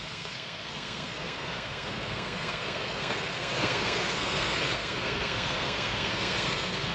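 Sea surf washing in among rocks, a steady rushing noise that grows louder about halfway through.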